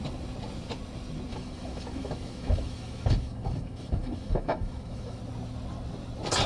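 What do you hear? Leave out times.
Boat's outboard motor running steadily at trolling speed as a low, even hum.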